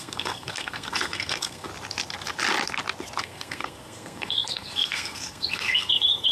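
Foil bait bag crinkling and rustling as it is handled and opened, loudest about two and a half seconds in. Then a small bird sings a run of high chirping notes through the last few seconds.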